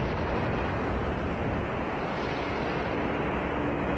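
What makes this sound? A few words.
ocean waves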